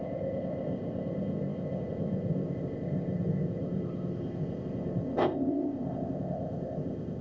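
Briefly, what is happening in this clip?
Electric multiple unit heard from the cab, its motor whine falling slowly in pitch as the train slows into a station, over steady wheel and rail noise with a few sharp clicks.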